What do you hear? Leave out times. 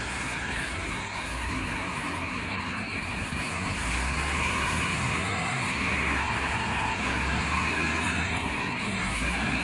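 Wheel loader's diesel engine running under load as it drives and scoops sand.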